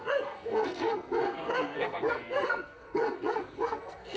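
Dogs barking repeatedly, about three barks a second without letup.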